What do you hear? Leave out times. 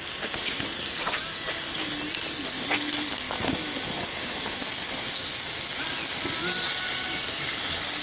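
Sliced red onion and peppers sizzling in a wide steel Hungarian wok over a wood fire, being stirred, with a steady frying hiss and a few sharp clicks.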